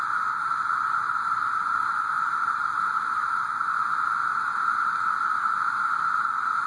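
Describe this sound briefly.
Chorus of cicadas in the trees: a steady, unbroken buzzing drone at one high pitch that neither rises nor falls.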